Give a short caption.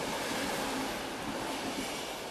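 Frecciarossa high-speed electric train passing through the station at speed without stopping.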